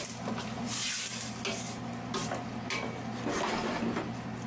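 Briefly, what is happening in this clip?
Diced squash and peppers sizzling in olive oil in a stainless steel pot, stirred with a wooden spoon.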